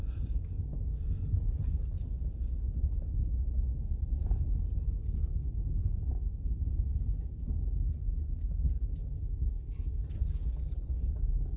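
Minivan driving slowly over a rough, rutted dirt road, heard from inside the cabin: a steady low rumble of tyres and engine with frequent small rattles and knocks as the van jolts.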